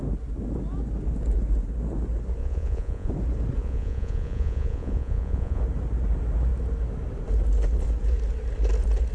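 Wind buffeting the microphone with a steady low rumble while riding a Backfire Ranger X2 all-terrain electric skateboard.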